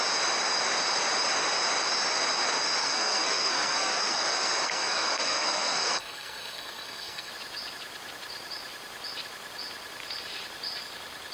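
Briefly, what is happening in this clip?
Steady heavy hiss of rain in the rainforest.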